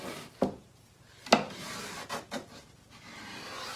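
Scraping and wiping of dried chalk paste off a chalkboard and the edge of its wooden frame, a soft rubbing broken by four sharp knocks of the tool against the board, the loudest about one and a half seconds in.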